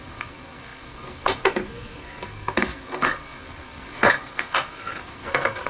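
A dozen or so light knocks and clicks at irregular intervals, over a faint steady low hum.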